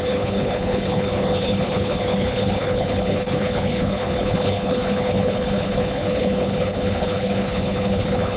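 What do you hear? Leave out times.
Hoover Dynamic Next front-loading washing machine in its final spin, the drum turning at a steady speed with a constant motor whine and hum.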